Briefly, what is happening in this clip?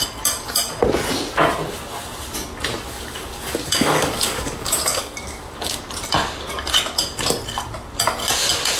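Chopsticks clicking and scraping against a ceramic rice bowl: many sharp clicks, often in quick runs, with softer scraping between them.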